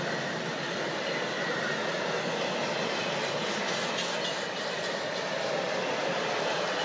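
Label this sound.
freight train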